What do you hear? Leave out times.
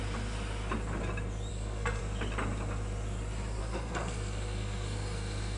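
Hitachi hydraulic excavator's diesel engine running steadily, heard from the cab, with scattered knocks and scrapes as the machine and its bucket work through the mud.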